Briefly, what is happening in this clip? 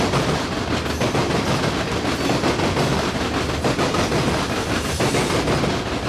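Open-top coal hopper cars of a freight train rolling past at close range: a steady, loud noise of steel wheels running on the rails, with repeated clicks as wheels pass over rail joints.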